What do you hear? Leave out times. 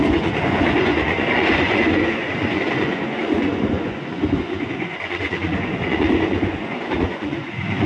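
Coaches of a long-distance passenger train passing close by at high speed, wheels clattering over the rails in a steady rumble.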